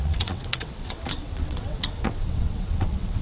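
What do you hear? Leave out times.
Ratchet strap being tightened by hand.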